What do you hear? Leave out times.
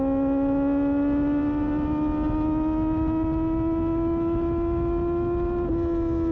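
Kawasaki Z800's inline-four engine at highway speed under throttle.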